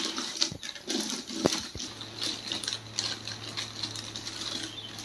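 Clear plastic wrapping crinkling and rustling as it is pulled off an inverter unit, with scattered clicks. A low steady hum starts about two seconds in.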